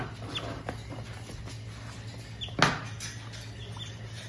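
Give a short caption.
A pet otter's claws tapping and scrabbling on a wooden tabletop and cardboard boxes.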